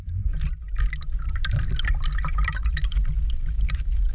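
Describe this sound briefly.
Rushing water with a heavy low rumble and irregular splashing and bubbling over it.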